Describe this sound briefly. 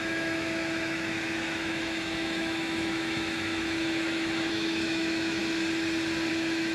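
Samsung robot vacuum cleaner running as it travels across a tabletop.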